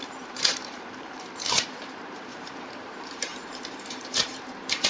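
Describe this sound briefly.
Plastic courier mailer bag crinkling and tearing as it is pulled open by hand, in a series of short rustles.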